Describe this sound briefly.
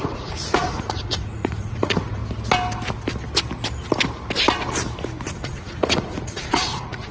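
Tennis volley rally.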